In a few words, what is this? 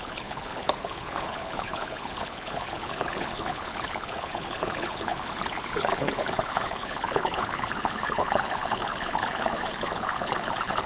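trickling water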